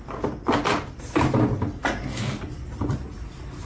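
Handling knocks and clunks from a harmonium's box case as its lid is opened and lifted off: several sharp knocks in the first second and a half, a short scraping rub about two seconds in, and a lighter knock near the end.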